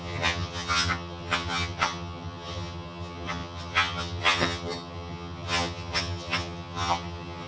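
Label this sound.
trowel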